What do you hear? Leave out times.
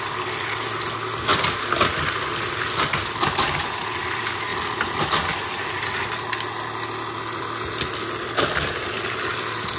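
Toy race track's speed booster running with a steady mechanical whir and hum while small toy cars clatter and click on the plastic track.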